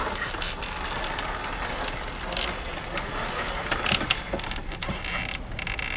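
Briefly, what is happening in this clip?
Electric motor and geared drivetrain of a Traxxas TRX-4 RC rock crawler whining as it creeps over rock, the pitch rising and falling with the throttle, with small clicks and scrapes of tyres and chassis on stone.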